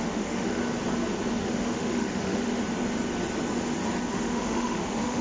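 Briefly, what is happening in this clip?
Madrid Metro train pulling out of an underground station: a steady rumble of wheels and motors with a faint steady whine.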